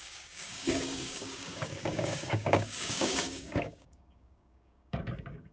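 Plastic grocery bags crinkling and rustling, with several knocks as items are set down into a chest refrigerator, stopping about four seconds in; one more short rustle a little after five seconds.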